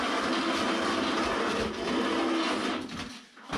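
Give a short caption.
A diesel space heater on a metal folding stand being dragged across a concrete floor.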